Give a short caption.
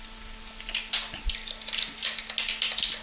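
Computer keyboard being typed on: faint, quick, irregular key clicks.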